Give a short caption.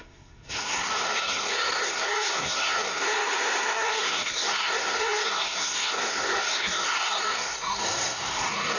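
Electric woodworking power tool running and cutting wood, its motor pitch sagging and recovering again and again as it takes the load.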